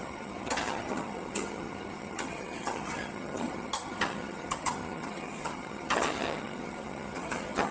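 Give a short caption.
Heavy-duty truck tire changer at work: a steady mechanical noise.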